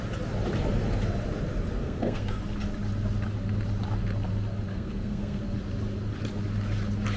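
Detachable gondola station machinery, the tyre conveyors (launchers and decelerators) and the cable drive, running with a steady low hum. A few sharp clicks come as cabins roll through the station.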